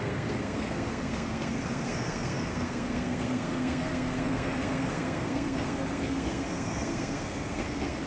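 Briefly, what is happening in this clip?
JR 117 series electric train pulling out and running past at close range: wheels on the rails with a steady low hum underneath.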